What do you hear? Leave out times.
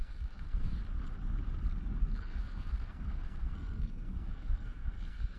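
Wind buffeting the microphone in heavy, gusty rumbles over the steady rush of water past a moving boat.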